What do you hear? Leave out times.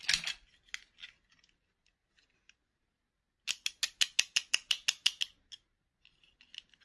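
Small plastic dolls and their clip-on dresses being rummaged and handled in a bowl.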